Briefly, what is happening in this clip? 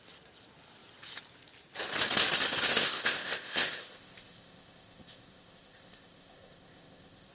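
Insects buzzing in a steady high-pitched drone.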